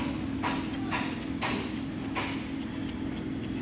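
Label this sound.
engine parts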